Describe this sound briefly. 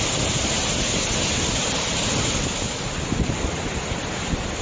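Tortum Waterfall's water pouring down the cliff in a steady, even rush, with a few short gusts of wind buffeting the microphone.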